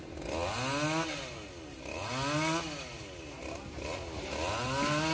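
Chainsaw revving up and dropping back three times.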